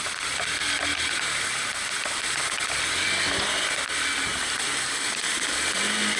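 Steady hiss of rain and water spray with many sharp ticks of drops striking, over the faint, wavering low note of a Honda Bros 150 single-cylinder motorcycle engine wading through floodwater.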